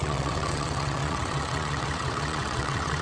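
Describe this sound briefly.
6.7-litre Cummins inline-six turbo diesel idling steadily.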